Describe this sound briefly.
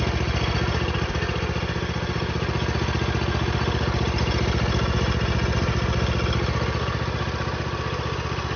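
Petrol engine of a LINAX F-20 floor chipper running steadily at idle.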